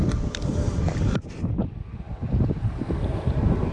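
Wind buffeting the camera microphone as a fluctuating low rumble, with a few sharp clicks and rustles of handling in the first second and a half.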